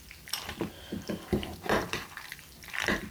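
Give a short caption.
Metal spoon and fork tossing mayonnaise-dressed macaroni salad in a glass container: soft squelching with scattered light clicks of metal against glass.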